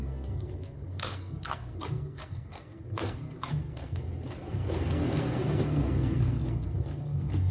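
Raw vegetables being bitten and chewed close to the microphone: a quick series of sharp crunches in the first few seconds, then softer chewing, over a steady low rumble.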